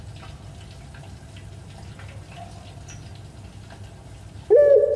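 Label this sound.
dove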